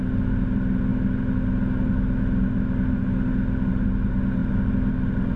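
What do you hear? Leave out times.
Cessna TTx's turbocharged six-cylinder Continental TSIO-550 engine and propeller at takeoff power, heard from inside the cockpit as a loud, steady drone through the takeoff run and climb-out.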